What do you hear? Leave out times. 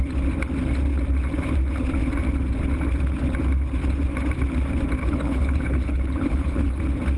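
Steady wind rush and low buffeting on an open ultralight gliding with its engine shut off and its propeller stopped. The airflow is the only sound, loud and unbroken.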